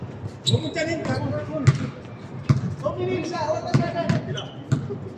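A basketball bouncing on an outdoor hard court, a handful of separate bounces, with players' voices calling out over it.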